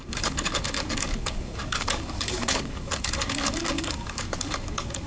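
Thin bare copper wire being looped around the brass terminal screws of plastic switches by hand: faint, irregular small clicks and ticks.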